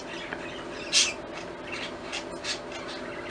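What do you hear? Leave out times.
Rosy-faced (peach-faced) lovebird chirping steadily.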